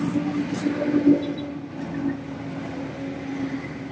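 A steady engine hum, with plastic bags crackling and rustling as fruit is bagged, loudest in the first second or so.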